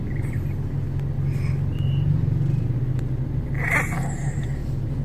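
Steady low road rumble inside a moving car's cabin, with a baby making a few short high coos, the loudest about four seconds in.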